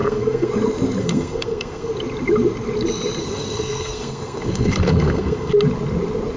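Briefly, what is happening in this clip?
Scuba diver's regulator breathing underwater.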